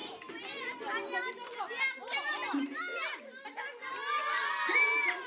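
Many children's voices shouting and chattering over one another, louder near the end, with one drawn-out high call about four and a half seconds in.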